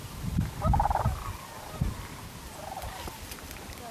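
Sandhill cranes calling from a large flock: one clear call about a second in and a fainter one near the end of the third second. A few low thumps stand out as the loudest sounds.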